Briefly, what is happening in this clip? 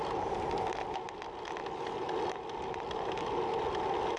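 Road bicycle rolling fast over rough asphalt: steady tyre and road noise carried up through the handlebar-mounted camera, with frequent small knocks and rattles from bumps in the surface.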